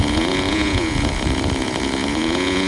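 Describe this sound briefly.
Kyosho GX12 nitro glow engine of a 1/10 RC car running just after being started.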